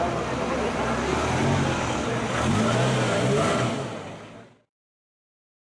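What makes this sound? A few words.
sports car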